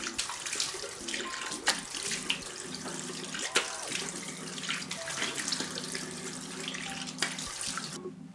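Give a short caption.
Bathroom tap running into a sink, with irregular splashes as water is scooped up to rinse cleansing oil off the face.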